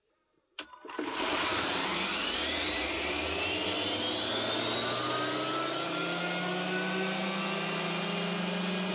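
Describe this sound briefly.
Arrma Limitless RC car's Castle 2028 800kV brushless motor and drivetrain spinning up on a roller dyno.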